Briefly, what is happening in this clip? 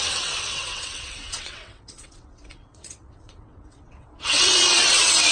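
Corded Black+Decker electric drill boring pilot holes into a wooden perch branch.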